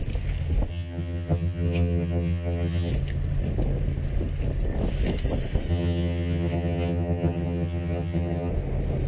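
Fishing boat's engine running steadily, with wind on the microphone and scattered knocks and rattles from wire fish traps being handled on deck.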